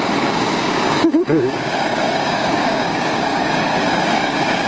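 Hand-held propane torch flame hissing steadily while it heats a can of beans and wieners. The hiss breaks off for an instant about a second in, with a brief vocal sound.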